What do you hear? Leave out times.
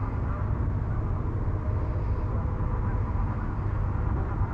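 Steady low rumble of open-air background noise aboard a fishing boat on a lake.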